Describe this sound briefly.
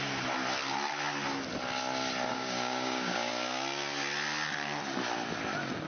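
Speedway motorcycle's 500cc single-cylinder methanol engine running hard on a shale track. Its note wavers up and down as the throttle is worked through a broadsiding turn and onto the straight.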